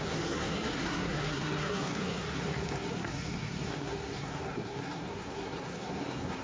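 Kymco Racing 150 scooter's single-cylinder engine running at idle, a little louder in the first couple of seconds and then steady.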